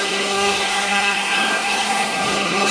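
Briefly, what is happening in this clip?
CAMaster CNC router spindle running at about 12,000 RPM while a surfacing cutter planes the face of a myrtle wood board: a steady whine over the hiss of the cutter in the wood.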